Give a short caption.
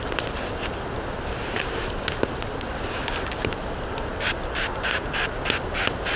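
Hands seasoning a raw zander fillet in a foil tray: handling noises on the aluminium tray.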